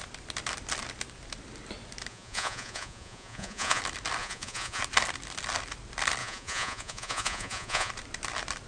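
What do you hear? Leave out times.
Plastic Rubik's Cube layers being turned by hand in quick runs, clicking and rattling as each face snaps round.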